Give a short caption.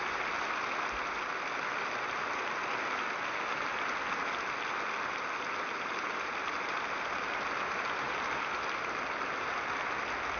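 Large open-air concert audience applauding, a dense, even clapping that holds steady.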